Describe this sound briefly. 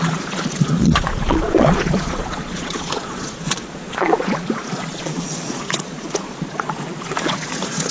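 Canoe paddling on calm water: paddles dipping and pulling through the water with irregular splashing and dripping, and a few sharp knocks.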